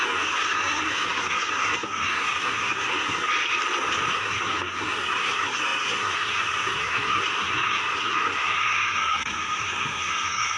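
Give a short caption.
Heavy Tata 14-wheeler tipper truck's diesel engine running as the laden truck crawls over a rutted mud road.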